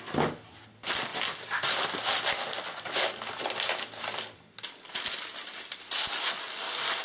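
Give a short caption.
Shoes set down on the wooden shelves of a pine shoe rack, a string of irregular knocks and clunks.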